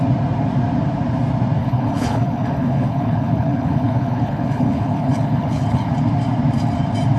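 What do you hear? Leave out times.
Steady low rumble and hum of a frying pan of water heating on an induction hob, with a few light clinks.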